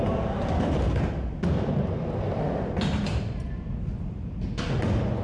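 Skateboard wheels rolling over a skatepark's floor and mini ramp, with a few sharp board clacks and landings.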